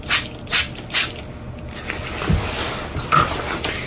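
Gold trigger spray bottle spritzing water mist: three quick, faint hissing sprays in the first second and a half, then a single small click near the end.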